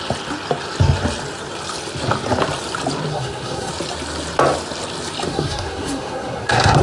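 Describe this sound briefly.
Kitchen tap running steadily into a stainless steel sink as dishes are washed by hand with a sponge. A few sharp clinks of dishes knocking together.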